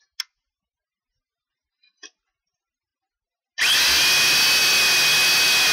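A few light handling clicks, then a corded electric drill starts about three and a half seconds in. It runs steadily at full speed, boring a pilot hole into wood, and winds down and stops near the end.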